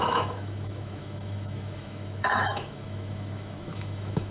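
Boiled chickpeas poured from a small stainless-steel pot into a larger steel pot, with a soft pouring rush at the start. A sharp metal clank about halfway through, pot against pot, is the loudest sound, and a couple of lighter knocks follow near the end, over a low steady hum.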